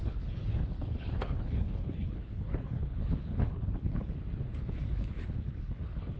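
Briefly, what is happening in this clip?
Wind buffeting the microphone in a steady, fluctuating low rumble, with faint voices now and then.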